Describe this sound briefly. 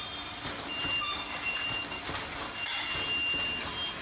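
Welded wire mesh machine running.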